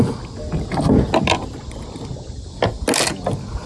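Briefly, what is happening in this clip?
Handling noise in a plastic kayak as a largemouth bass is brought aboard: a few scattered knocks and clicks against the hull and gear.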